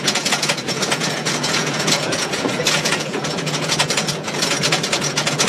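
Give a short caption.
Roller coaster train climbing the lift hill. The lift chain and anti-rollback dogs make a rapid, steady clacking.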